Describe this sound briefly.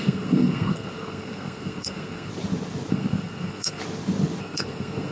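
Computer mouse button clicking: about seven short, sharp single clicks at uneven intervals over a very quiet background.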